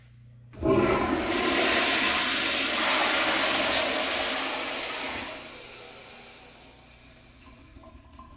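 Kohler Kingston wall-hung 1.28 gpf toilet flushing through its flushometer valve. A sudden rush of water begins about half a second in, stays loud for some five seconds, then fades to a trickle as the bowl refills.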